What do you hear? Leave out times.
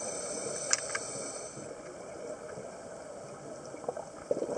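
Scuba diver breathing through a regulator underwater.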